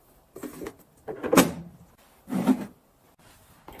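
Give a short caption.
Household gadgets being handled, with scattered clicks, taps and rubbing. Two stretches of steady hissing are the loudest part.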